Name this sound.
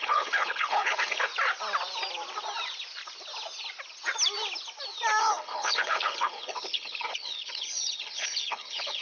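chicken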